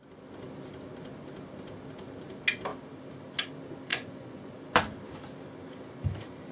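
Merkur Rondo gaming machine clicking and clacking as its buttons are pressed during play: about five sharp clicks in the middle, the loudest about four and a half seconds in, and a short low thud near the end, all over a steady hum.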